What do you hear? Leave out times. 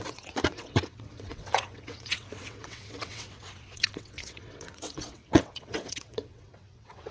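Close-miked chewing of a mouthful of rice with fried tilapia eaten by hand, with many irregular crunches and bites. A steady low hum runs underneath.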